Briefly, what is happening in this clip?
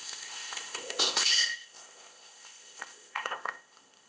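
Gloved hands handling and fitting hard plastic mounts onto the edge of a solar panel's aluminium frame.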